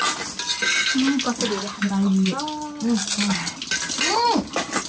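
Women's voices in short exclamations and chatter over the wet crunching and slurping of panipuri being eaten, with sharp clicks of a spoon in a steel bowl.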